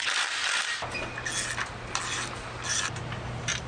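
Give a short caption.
Engine teardown sounds: a power tool running in several short spells, winding down with a falling whine, amid many metal clinks and knocks as valvetrain parts (rocker arms and lifters) are pulled from an aluminium cylinder head.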